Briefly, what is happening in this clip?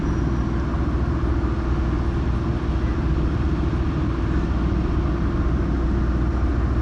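Tugboat diesel engines running steadily under load at close range, a low even drone, with water churning in the propeller wash.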